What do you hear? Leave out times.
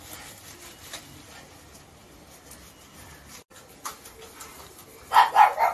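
A dog barking.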